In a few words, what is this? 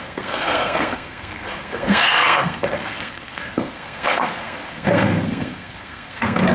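liquid pouring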